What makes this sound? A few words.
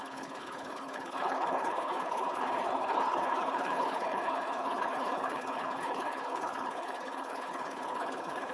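film projector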